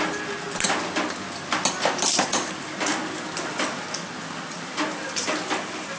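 Sharp metallic clicks and clinks, a handful spread over several seconds with a quick cluster about two seconds in, from a steel masonry drill bit being worked in the chuck of a Hilti hammer drill as the chuck sleeve is pushed back to release and seat it.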